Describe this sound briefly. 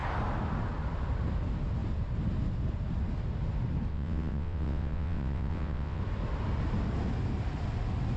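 Steady low rumble of a car driving on the highway, with wind buffeting the microphone.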